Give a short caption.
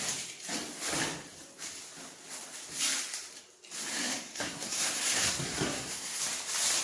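Plastic wrapping crinkling and tearing as a parcel is cut open, with the cardboard box inside being handled and opened.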